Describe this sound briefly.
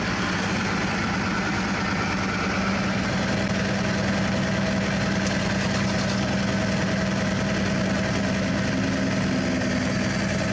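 Heavy diesel engine idling steadily.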